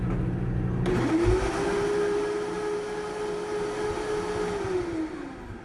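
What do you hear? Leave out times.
High-powered countertop blender puréeing steamed spinach with milk. After a low hum.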